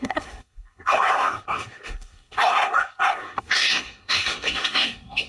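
A chihuahua barking at a cat in several short, high yaps with pauses between them.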